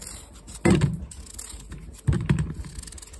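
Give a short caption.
Kitchen knife cutting through fresh chili peppers, with irregular clicks, crunches and knocks as the pieces drop onto a stainless steel plate.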